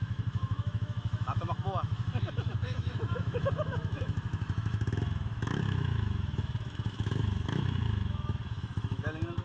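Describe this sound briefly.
Yamaha NMAX scooter's single-cylinder engine idling steadily.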